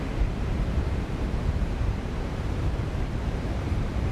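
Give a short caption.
Steady wash of small waves on a shingle beach, mixed with wind on the microphone.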